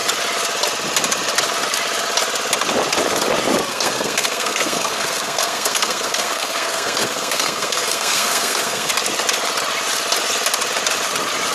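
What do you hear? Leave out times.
Tobacco transplanting machine running steadily in the field: a constant engine drone with frequent sharp clicks and clatter from the planting mechanism.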